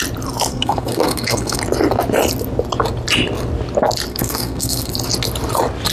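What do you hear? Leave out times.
A person biting and chewing crispy deep-fried pork: a steady run of sharp, crisp crunches and crackles.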